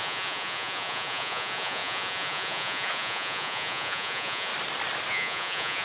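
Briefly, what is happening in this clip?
Steady sound of flowing, falling water.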